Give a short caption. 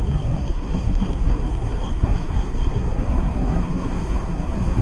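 Steady wind and road noise of a Honda CBR500R motorcycle being ridden on a wet road in light rain, the wind buffeting the helmet microphone loudest at the low end.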